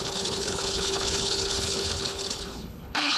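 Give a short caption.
Electric arc welding, laying beads to pad-weld up a rust-thinned steel deck: a steady hiss with a steady low hum.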